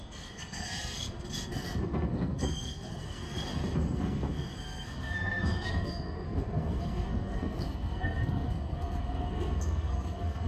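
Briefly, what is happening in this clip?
Tram running through the stop: a steady low rumble of the tram.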